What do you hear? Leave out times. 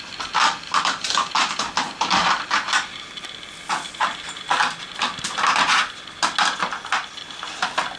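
Dog working a plastic treat puzzle with its nose, clacking and clattering the plastic cones in their slots and knocking them onto the hard floor, in irregular bursts of sharp clicks throughout.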